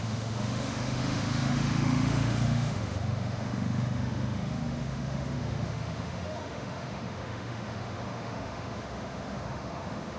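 AnsaldoBreda Sirio tram (ATM series 7100) running away along its track with a low hum. The hum swells about a second in and then fades as the tram recedes, over a steady wash of street traffic.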